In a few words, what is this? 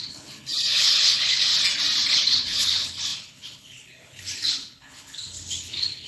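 budgie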